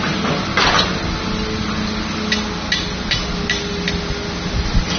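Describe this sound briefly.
Hitachi hydraulic excavator's diesel engine running under load as the arm and bucket work, with a steady drone and a whine that comes and goes.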